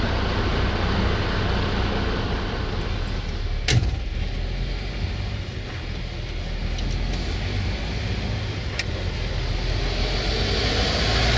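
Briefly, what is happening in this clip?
Diesel engine of a MAN TGX truck running steadily.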